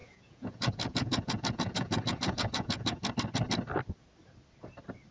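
Ratchet wrench clicking rapidly, about eight clicks a second, in two runs with a short pause between them, as a loosened engine-mount bolt is wound in. The mount had been held by a single bolt and had let the engine sag.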